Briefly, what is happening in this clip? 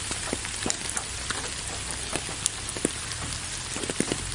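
Steady rain falling.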